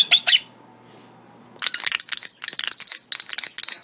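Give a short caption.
Pet European starling singing in three bouts of rapid whistles, clicks and chatter.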